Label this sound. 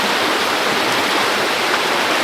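river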